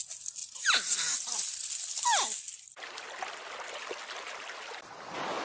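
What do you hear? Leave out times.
A run of different animal sounds cut one after another.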